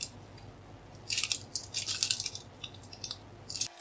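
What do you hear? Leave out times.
Crinkling of small clear plastic packaging bags being handled, in several irregular bursts.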